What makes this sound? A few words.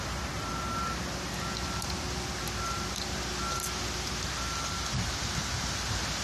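reversing alarm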